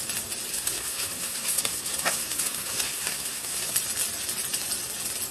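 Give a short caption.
Stick (shielded metal arc) welding.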